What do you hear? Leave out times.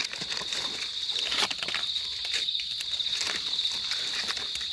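A steady high-pitched insect chorus, with dry leaf litter crackling and rustling as a hand picks through it and feet move over the forest floor.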